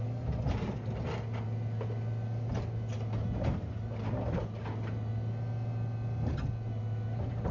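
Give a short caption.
Diesel engine of a rail-mounted grapple crane on a maintenance-of-way work train running steadily while the crane works.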